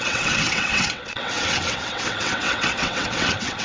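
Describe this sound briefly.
Wood lathe spinning a large wooden cylinder while a long-handled turning gouge cuts into it, a continuous rough scraping and shaving sound as chips and ribbons of wood tear off the workpiece.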